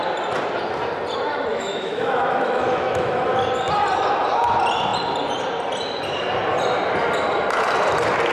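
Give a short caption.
Basketball being dribbled on a hardwood gym floor, with short high squeaks typical of sneakers on the court and voices of players and spectators ringing in the large hall.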